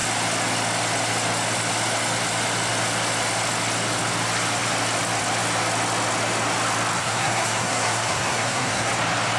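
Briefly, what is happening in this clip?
Small 600 mm narrow-gauge diesel locomotive running at a steady engine speed as it hauls open passenger wagons slowly along the track, with a steady low hum under a constant noisy rumble.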